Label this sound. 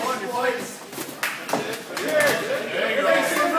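crowd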